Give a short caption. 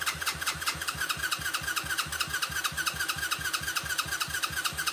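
A small engine being cranked over by its electric starter in a steady, even chug that never catches or speeds up: it is failing to start.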